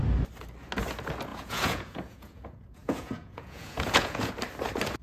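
A low traffic rumble that cuts off about half a second in, then a paper takeout bag rustling and crinkling in irregular bursts as food containers are taken out of it.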